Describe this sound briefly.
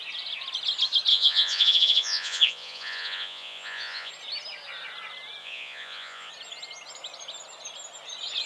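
A bird singing.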